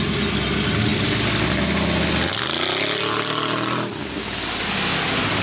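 Lifted 4x4 mud truck's engine running, then revving up in a steadily rising pitch for about a second and a half before it cuts off sharply; after that the engine runs on with a rougher, noisier sound.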